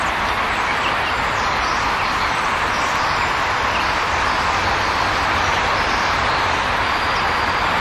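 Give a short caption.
Steady background hiss with faint, short, high peeps from young chickens scattered through it.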